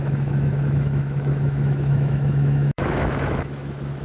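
Motorboat engine running steadily under way, a constant low drone over water and wind noise. The sound drops out for an instant about three seconds in, then the engine carries on slightly quieter.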